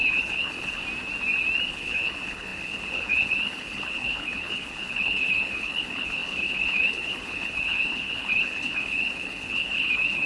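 A dense night chorus of many small calling animals: a steady, high-pitched band of rapid, overlapping chirps that keeps on without a break.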